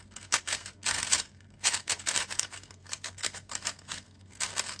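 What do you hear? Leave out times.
GAN 12 magnetic 3x3 speed cube being turned fast during a solve.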